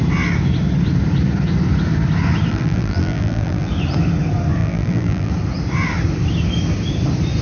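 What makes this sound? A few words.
bird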